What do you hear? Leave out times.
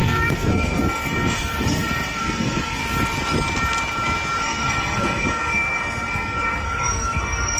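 Metra commuter train with a diesel locomotive moving through the station.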